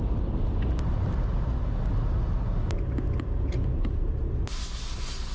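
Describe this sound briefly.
A car driving: steady low rumble of road and engine noise.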